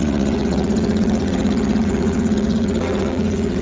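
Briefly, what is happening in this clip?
A 1965 Honda CL77's 305 cc air-cooled parallel-twin engine idling steadily.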